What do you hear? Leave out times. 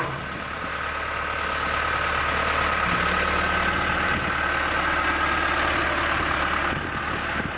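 The John Deere 4045T four-cylinder diesel of a 2003 John Deere 410G backhoe running steadily at low speed, with a steady higher whine above the engine note.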